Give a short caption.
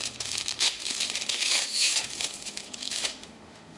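A trading-card pack's wrapper being crinkled and crumpled by hand.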